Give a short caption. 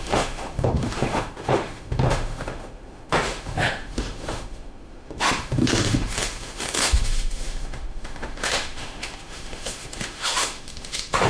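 Trading-card box and pack wrappers being torn open and crinkled by hand: irregular rustles and crackles.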